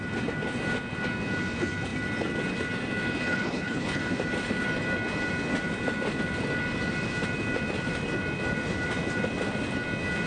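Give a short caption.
Double-stack intermodal well cars rolling past: the steady rumble and clatter of steel wheels on the rails, with a steady high-pitched whine held over it.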